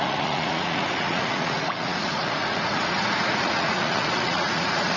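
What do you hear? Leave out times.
Boeing 737 airliner's turbofan engines running as the jet taxis, a loud, steady rush of jet noise.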